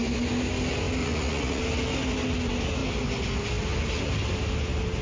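Diesel engine of a Mercedes-Benz OH1626 coach running with a steady low drone as the bus creeps forward in a queue.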